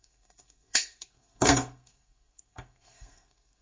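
Diagonal side cutters snipping through the DC cable of a MacBook MagSafe power adapter, one sharp snap about a second in. A brief voice sound follows, then light clicks and rustling as the cut parts are handled.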